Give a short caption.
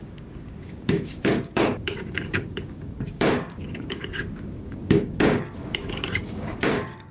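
Sharp metallic clicks and clacks of a bench eyelet press setting small metal eyelets into a stiff Kydex sheath, among rustling and tapping as the plastic is handled.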